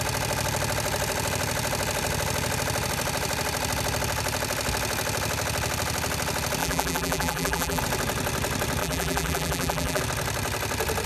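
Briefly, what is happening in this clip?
Multi-needle embroidery machine stitching a monogram into a quilted fabric bag, running steadily with rapid, even needle strokes.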